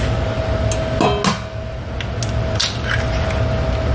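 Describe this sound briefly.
Raw ground meat being emptied from a plastic bag into a stainless steel dog bowl and handled in it, with bag rustling and scattered knocks and clinks of the metal bowl.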